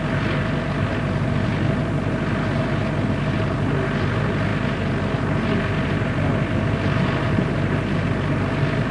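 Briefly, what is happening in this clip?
Steady launch-pad ambience beside a fueled Soyuz rocket: a continuous low rumbling hiss with a steady mid-pitched hum from pad equipment.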